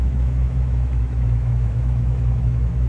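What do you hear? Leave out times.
A boat engine running loud and steady with a deep, even hum.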